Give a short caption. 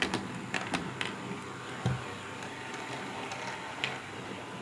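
Model Class 56 diesel locomotive running along the track: a steady electric motor whine with the wheels clicking over rail joints and points.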